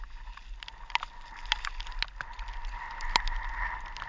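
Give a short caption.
Mountain bike ridden fast down a rough, wet forest trail: tyres and frame rattling.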